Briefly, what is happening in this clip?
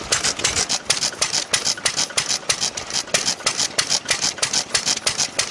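Old Kubota 3C stationary engine running steadily, firing on an even, quick beat with mechanical clatter.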